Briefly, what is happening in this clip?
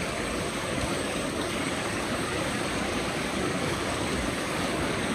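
Shallow stream rushing over rocks, a steady, unbroken wash of water.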